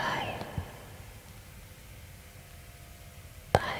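Two sharp clicks about three and a half seconds apart, the first just after the start and the second near the end, each followed by a short fading tail.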